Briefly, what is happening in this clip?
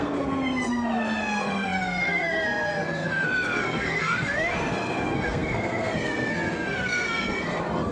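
Several emergency-vehicle sirens from police cars and a fire engine wailing at once, their pitches rising and falling and overlapping throughout.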